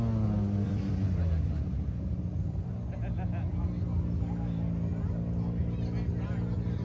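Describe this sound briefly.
Car engines revving hard: two rising-and-falling rev sweeps.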